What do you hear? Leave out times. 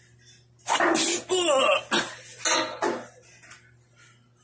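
Three bursts of non-word vocal sounds with pitch sliding up and down.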